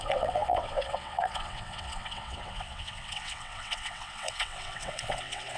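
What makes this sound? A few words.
water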